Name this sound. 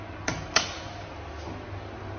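elevator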